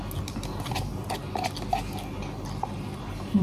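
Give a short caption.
A person eating instant noodles close to the microphone.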